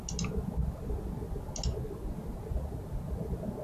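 Two faint clicks of a computer mouse button, each a quick double tick, about a third of a second in and again near two seconds in, over a low room hum.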